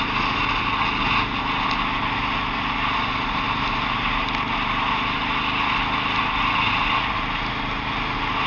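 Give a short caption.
Suzuki DR-Z400's single-cylinder four-stroke engine running while the bike rides along, with wind noise over the rider-worn camera.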